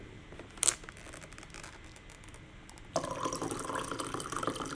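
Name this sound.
pouring water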